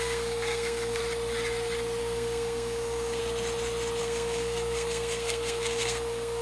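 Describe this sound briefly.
Electric nail drill running at a steady pitch while its thin bit grinds down a thick, fungus-infected toenail.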